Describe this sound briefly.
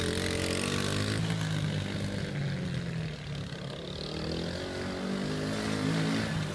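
Tao Tao TForce 110cc youth ATV's small single-cylinder four-stroke engine running as it is ridden, its pitch rising and falling with the throttle.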